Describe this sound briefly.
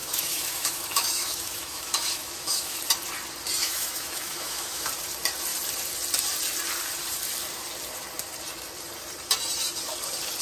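Oil sizzling in a metal karahi as a slotted metal spatula stirs moong dal and chopped vegetables through it, with irregular scrapes and clicks of the spatula against the pan. The dal is being fried in the oil before water goes in.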